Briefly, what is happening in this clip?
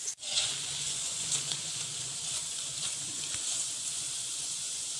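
Lentil fritters (dahi vadas) sizzling steadily as they deep-fry in oil on a low flame.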